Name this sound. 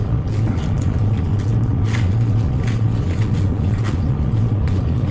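plastic wrap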